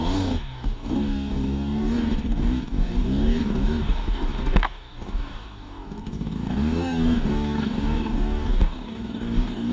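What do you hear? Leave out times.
Dirt bike engine revving up and down in repeated bursts as it picks its way over rock ledges, with a few sharp knocks along the way.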